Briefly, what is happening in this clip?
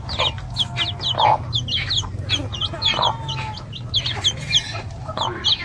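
Young chicks peeping continuously in rapid, high, thin cheeps.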